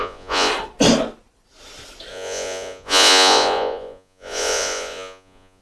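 A man taking about five forceful, hissing breaths in and out, bracing before a heavy barbell deadlift. The longest and loudest breath comes about halfway through.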